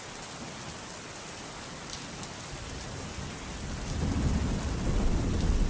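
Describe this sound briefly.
Heavy rain pouring steadily, with thunder rumbling low underneath.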